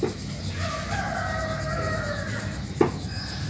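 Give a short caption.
A pencil shading on sketchbook paper, a faint steady scratching rub with a few light ticks.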